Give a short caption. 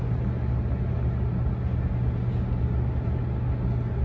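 Steady low hum over a constant background noise: indoor shop ambience, with no distinct event standing out.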